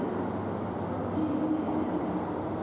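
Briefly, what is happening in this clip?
Diesel railcar running as it rolls into a station.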